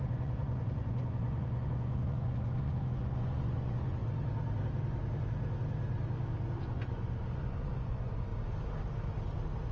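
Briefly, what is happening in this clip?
Detroit Diesel engine of a Peterbilt 379 truck running at a steady engine speed, a deep even drone.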